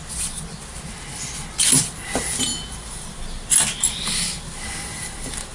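Small metal clicks and clinks from a Saffa 10 lighter being taken apart by hand, its insert separated from its metal case: two sharp clicks about two seconds apart, each followed by a lighter tap.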